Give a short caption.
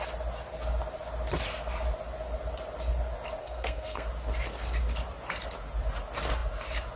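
Paper pages of a traveler's notebook being handled and turned: soft rustles and light taps.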